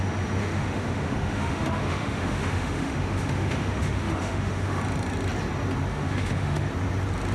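Yin programmable sewing machine stitching automatically along a pattern template: a steady mechanical hum with a few sharp clicks.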